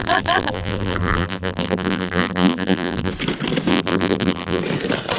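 A short run of laughter, then steady crunching and scraping in snow, a dense crackle of small clicks and rasps.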